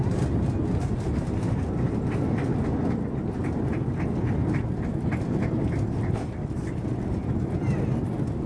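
Cabin noise of an Airbus airliner rolling on the ground just after landing: a steady, loud rumble. In the middle, a run of regular knocks comes at about three a second, typical of the wheels crossing pavement joints or centreline lights.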